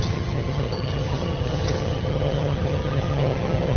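Passenger train running over a railway bridge: a steady low rumble with a faint whine held at a few fixed pitches.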